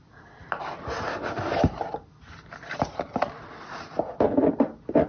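Box of fountain pen ink being unpacked on a wooden desk: the inner box is slid and pulled out of its cardboard sleeve with scraping and rubbing, followed by a run of light knocks and clicks.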